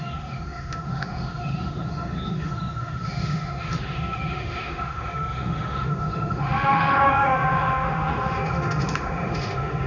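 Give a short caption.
Distant ChME3 six-axle diesel-electric shunting locomotive approaching.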